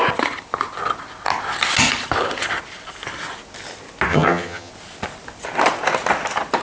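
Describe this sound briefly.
Handling of a deck of game cards and their cardboard box: the cards tapped square and the box handled, giving scattered soft taps and rustles of card and cardboard.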